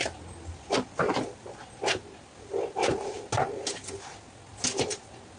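Plastic dough scraper pressing down through a ball of pastry dough and knocking against the board beneath: a scatter of faint taps and soft knocks that die away about a second before the end.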